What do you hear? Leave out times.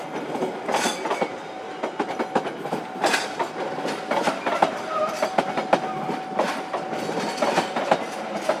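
Passenger train coaches rolling past over track switches and rail joints, the wheels clacking in a rapid, irregular series.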